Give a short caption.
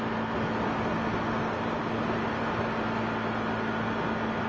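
Steady driving noise from inside a moving vehicle: an even road-noise hiss with a constant low engine hum.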